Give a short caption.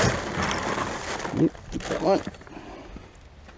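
Empty beer cans and glass bottles clinking and clattering against each other in irregular bursts as they are handled and sorted from plastic bags.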